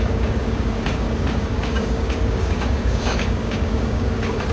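Chalk tapping and scratching on a blackboard as figures and lines are written: short, irregular taps a few times a second over a steady low room hum.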